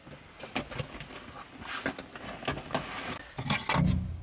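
Handling gear: a canvas bag rustling, with scattered small clicks and knocks, then a heavier thump about four seconds in as a wooden board is lifted and moved.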